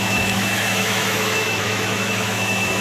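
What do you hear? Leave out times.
Sebo X4 upright vacuum cleaner running steadily over carpet: an even rush of suction noise with a steady high whine and a low hum.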